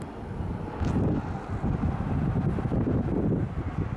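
Wind buffeting the microphone, getting louder about a second in, over the running of an ambulance van passing on the road. No siren is heard.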